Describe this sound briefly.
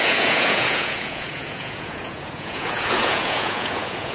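Small waves breaking and washing up on a sandy shore: a steady wash with separate swells as each wave comes in.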